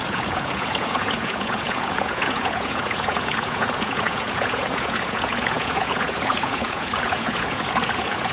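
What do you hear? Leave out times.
A small stream spilling over a rock ledge into a pool: steady rushing and splashing water.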